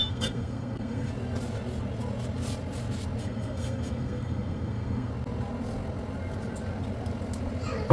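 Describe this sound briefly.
Santoku knife slicing jalapeños and mushrooms on a wooden cutting board.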